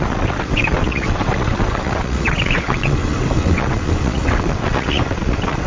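Wind buffeting the microphone of a rider on the move on a motorcycle, with road and engine noise underneath, steady throughout.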